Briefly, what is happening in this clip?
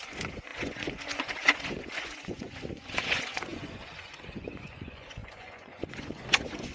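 Wind rushing over the camera microphone during an off-road ride on a Veteran Sherman Max electric unicycle, with scattered knocks and rattles as the wheel and camera rig jolt over the rough dirt trail.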